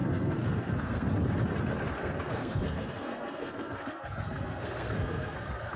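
Diesel farm tractor engine running steadily as it tows a trailer loaded with cut grass fodder.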